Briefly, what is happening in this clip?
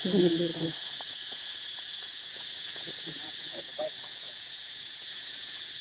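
Steady, high drone of insects in two even pitch bands.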